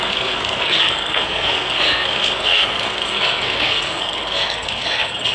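Antique steam-powered circular sawmill's machinery running between cuts: a steady mechanical clatter with irregular sharper clanks about once a second.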